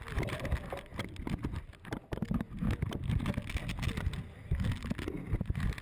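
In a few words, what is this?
camera handling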